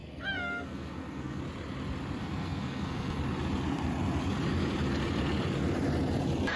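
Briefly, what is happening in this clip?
Fire engine running.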